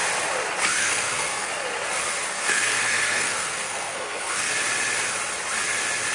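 Razor MX350 electric dirt bike with an MY1020 Plus motor and Kelly controller, geared 15/44, revved up: a loud steady motor whine and chain-drive noise that start suddenly, the whine dipping and recovering several times as the throttle is worked.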